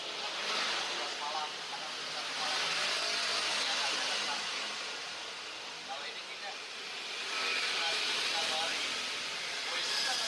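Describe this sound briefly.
Road traffic passing close by: vehicles swell up and fade away one after another.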